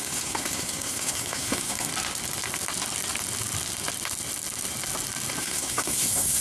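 Young milkweed pods sizzling face down in hot coconut oil in a stainless steel skillet, with frequent small pops and crackles. The sizzle grows a little louder near the end.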